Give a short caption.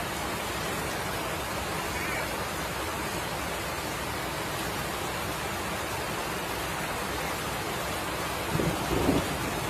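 Heavy rain falling hard: a steady, dense hiss.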